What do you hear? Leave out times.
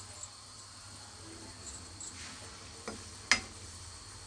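Whole spices frying in hot oil in a nonstick kadhai, a faint sizzle under sharp clicks as a metal ladle taps and scrapes the pan while stirring.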